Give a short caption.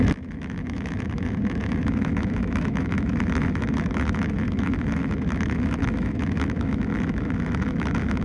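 Airliner cabin noise from an Airbus A320-216's engines spooling up for the takeoff roll.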